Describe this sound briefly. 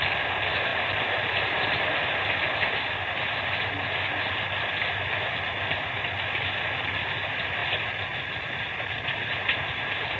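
Steady rain falling: an even wash of noise with faint, scattered ticks of drops.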